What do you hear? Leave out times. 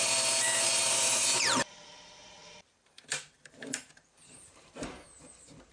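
HiKOKI miter saw motor running at full speed with a high whine.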